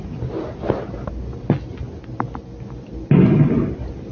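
Consumer aerial fireworks going off: two sharp pops in the first two seconds, then a loud bang of a shell bursting a little past three seconds in, trailing off.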